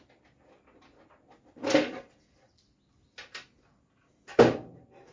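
Plastic front cover of a Nemtek Wizord 4 electric fence energizer being unclipped and pulled off: faint ticking, a loud knock about two seconds in, a pair of small clicks, then another loud knock near the end.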